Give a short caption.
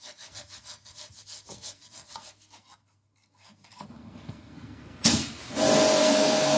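Hand brush scrubbing the inside of a car's wheel arch in quick, uneven strokes.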